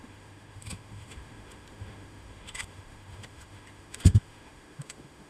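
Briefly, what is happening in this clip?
Scattered light clicks and taps of hand tools (tweezers, side cutters, a soldering iron) and a circuit board being handled on a rubber work mat.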